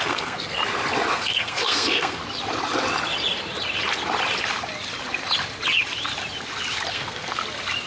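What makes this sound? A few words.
motor and splashing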